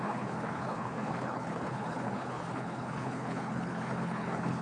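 Steady low hum under an even hiss of background noise, with no distinct event.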